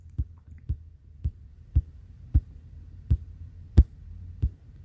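A series of soft thumps and clicks, roughly two a second and slightly uneven, from fingertip flicks and taps on a tablet touchscreen during scrolling, over a faint low hum.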